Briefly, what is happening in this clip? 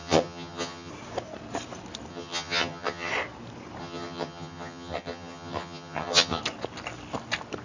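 Close-miked chewing of a mouthful of spicy beef kaldereta and rice, with wet mouth sounds and many irregular clicks.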